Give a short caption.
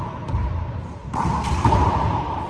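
Handball rally in a four-wall court.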